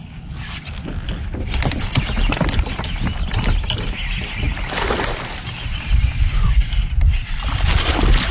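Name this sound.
water splashing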